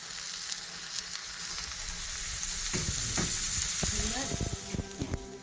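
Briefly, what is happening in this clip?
Potato and cabbage stir-fry sizzling in a hot metal wok.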